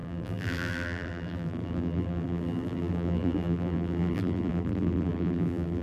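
Roll forming machine for rib-type roofing sheets running with a steady mechanical rumble, with a short hiss about a second in and a sharp click near the end.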